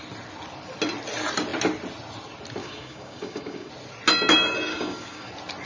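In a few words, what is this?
metal chime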